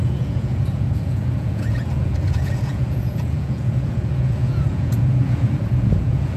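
A steady low rumble, with a few faint, short budgerigar chirps now and then.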